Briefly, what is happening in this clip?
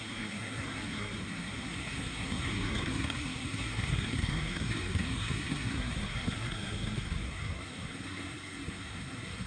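A road vehicle driving, with steady engine and road noise; the engine's pitch rises and falls gently as the speed changes.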